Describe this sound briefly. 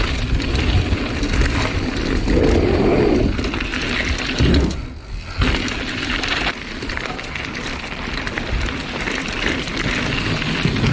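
Mountain bike rolling fast over gravel and dirt, its tyres and frame making a steady rough noise.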